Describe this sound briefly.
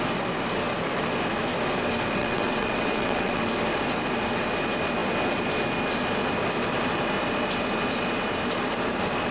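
Foshan Keli SJ135/150 twin-screw PS sheet extrusion line running.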